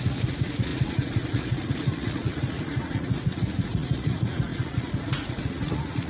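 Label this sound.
engine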